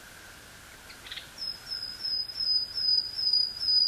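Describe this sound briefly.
Common nightingale singing: two phrases of fast repeated notes.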